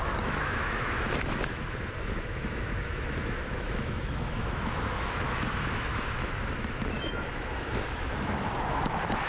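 Wind rumbling on the microphone and tyre and road noise from a bicycle being ridden along a town street, a steady noise with small rattles and clicks.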